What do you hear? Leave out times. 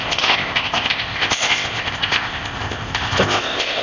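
A steady low machine hum.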